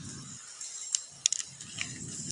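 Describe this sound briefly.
Dry palm fronds crackling and scraping against a handheld phone.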